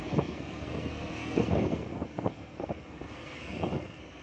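Motorcycle engine running steadily on the move, with wind noise on the microphone. The sound drops out for a moment near the end.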